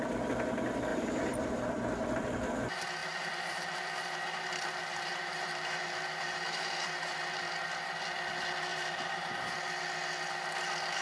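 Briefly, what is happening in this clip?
Drill press motor running steadily while a thin bit drills into a stabilized wood handle block.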